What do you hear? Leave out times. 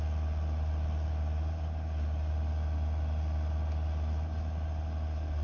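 Diesel engine of a Kubota mini excavator running steadily with a loud, even low hum.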